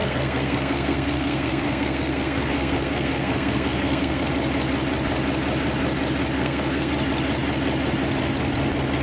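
Rolls-Royce Griffon 37-litre V12 aero engine idling steadily on its short open exhaust stubs, loud and even throughout.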